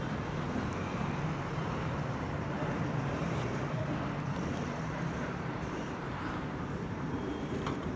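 Steady low background hum and noise, with no distinct event standing out.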